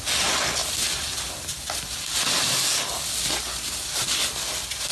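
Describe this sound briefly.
Sudsy sponge squeezed by hand in a sink of foamy mouthwash lather, giving wet squishing and the hiss of crackling foam.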